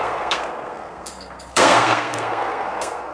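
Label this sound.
pistol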